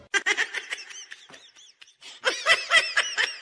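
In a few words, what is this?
laughter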